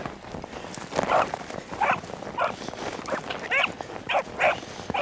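Beagle pup baying in short yelps, about two a second, while running a rabbit's scent trail.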